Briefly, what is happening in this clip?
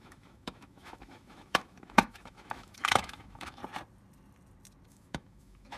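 Clear plastic packaging tray and a folded paper user guide handled with gloved hands: irregular crinkling and rustling with scattered sharp clicks, in several louder bursts.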